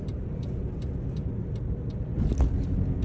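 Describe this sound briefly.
Steady low rumble of road and wind noise inside a car driving through a sandstorm, with scattered light ticks.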